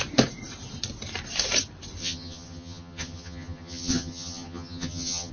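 Newspaper rustling and sliding under hands as it is folded over and pressed flat, in a few short, faint rustles.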